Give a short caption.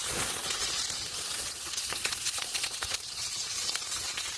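A thick slab of bacon sizzling in a frying pan over a wood fire, a steady hiss with frequent small pops of spitting fat.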